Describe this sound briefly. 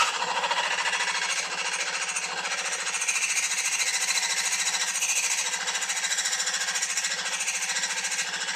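Milling machine boring the 1 3/8-inch high-pressure cylinder of a cast-iron model cylinder block.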